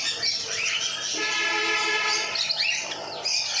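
A flock of small caged aviary birds chirping and calling over one another, with short rising-and-falling chirps throughout and a longer, steadier call in the middle.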